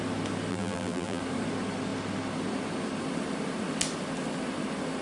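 TIG welding arc buzzing steadily as filler rod is added to build up the end of a steel vise handle, with the welder's steady hum underneath. A low part of the hum drops out a little past three seconds, and there is one sharp tick about four seconds in.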